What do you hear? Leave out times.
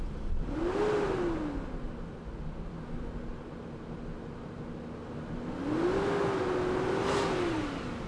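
2010 Ford Mustang GT's V8 exhaust, recorded at the tailpipes, revved in a quick series of short throttle blips that each rise sharply and fall back.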